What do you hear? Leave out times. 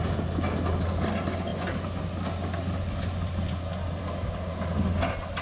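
PC40 mini excavator's diesel engine running steadily while it works, with repeated clanks, cracks and scrapes from the bucket and debris.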